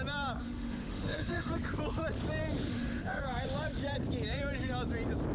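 Jet ski running at speed over open sea, with wind buffeting the microphone and water rushing, a steady dense rumble throughout.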